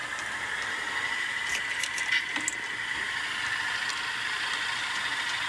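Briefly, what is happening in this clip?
Model diesel locomotive and caboose running along the layout track.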